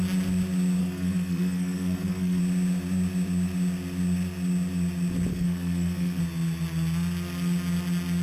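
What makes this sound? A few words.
drone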